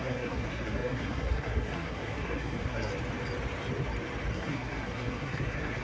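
Vehicle driving at steady speed, heard from inside the cabin: a steady low rumble of engine and tyres on the road with a faint even engine hum.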